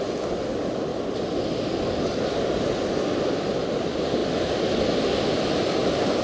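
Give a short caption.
Ocean surf breaking and washing up the beach: a steady rush of water that swells and eases slowly.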